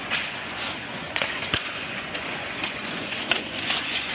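Ice hockey play: skate blades scraping the ice under a steady hiss, with several sharp clacks of sticks and puck and one heavier knock a little under two seconds in.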